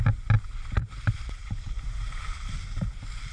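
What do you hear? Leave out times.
Wind buffeting the camera microphone as a skier runs downhill, with skis hissing over packed snow.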